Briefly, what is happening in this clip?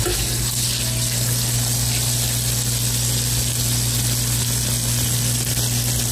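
Electrolux Top8 top-loading washing machine filling its tub with water.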